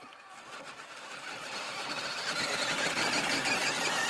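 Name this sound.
RC car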